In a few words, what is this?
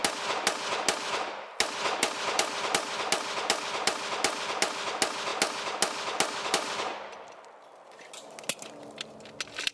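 gunshot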